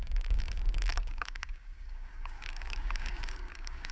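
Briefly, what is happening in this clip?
Gusty storm wind buffeting the microphone as a deep rumble that swells and eases, with scattered sharp ticks.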